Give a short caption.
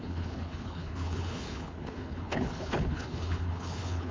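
Plastic rubbing and scraping as a replacement electric cooling fan shroud is worked into place behind the radiator, over a steady low hum.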